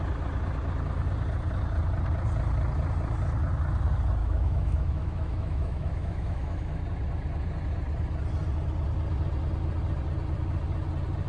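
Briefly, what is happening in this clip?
Mercedes-Benz Actros 1844's V6 diesel engine idling.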